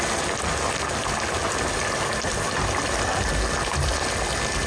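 A pot of fish stew in thick tomato sauce bubbling at a simmer: a steady bubbling hiss with many small pops of bursting bubbles.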